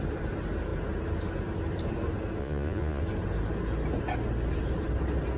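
Tour boat's engine running steadily: a constant low rumble with a faint steady hum over it.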